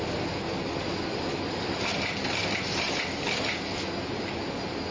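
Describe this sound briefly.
Chetan automatic notebook wire-stitching and folding machine running with a steady mechanical clatter.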